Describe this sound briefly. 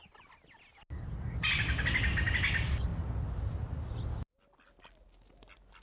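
A run of different animal sounds.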